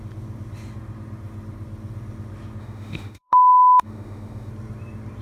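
A steady low hum, interrupted about three and a half seconds in by a half-second beep, a single pure tone, with all other sound cut out around it as if dropped into the audio. The beep is the loudest sound.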